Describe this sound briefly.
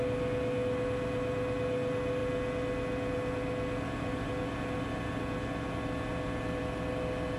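KATO NK-3600 truck crane's diesel engine and hydraulics running steadily while the crane works a lifted load, with a steady whine over the engine's low hum.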